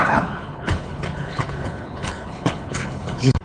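Footsteps on stony, gravelly ground: a quick run of sharp steps, about three a second.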